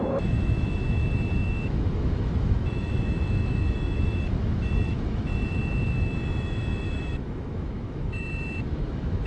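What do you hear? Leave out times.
Wind buffeting the microphone in paraglider flight, with a variometer beeping over it.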